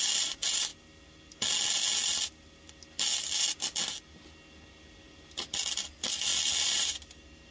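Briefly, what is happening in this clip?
MIG welder crackling as it lays a series of short welds on the sheet-steel rear floor pan of a car. The bursts start short and choppy.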